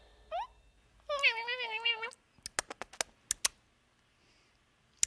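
A short rising squeak, then a longer, wavering meow-like call lasting about a second, followed by a few sharp clicks.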